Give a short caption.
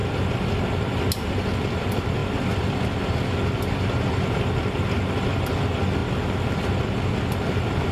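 GE-A class diesel-electric locomotive idling steadily while standing, a constant low engine rumble with a thin steady whine over it and occasional faint sharp ticks.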